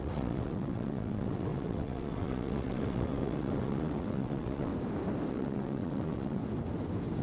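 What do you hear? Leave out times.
Honda ATC three-wheeler engine pulling away and accelerating.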